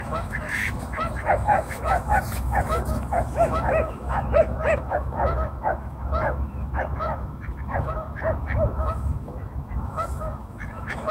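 A flock of ducks and other waterfowl calling, with many short calls overlapping in a steady chatter, over a low rumble.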